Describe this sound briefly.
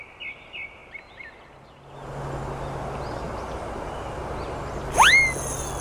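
A quick series of small bird chirps over a quiet background.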